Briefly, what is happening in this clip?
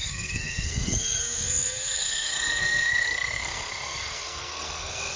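Small RC stunt helicopter spooling up on the ground.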